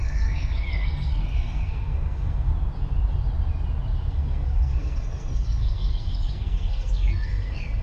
all the mornings of the ... - jun 22 2013 saturday 07:58
Maribor, Slovenia